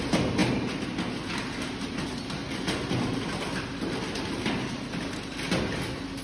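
Engine-cracking machinery running with a steady low hum while broken engine metal rattles through the chute and onto the conveyor, with irregular sharp metallic knocks every second or so.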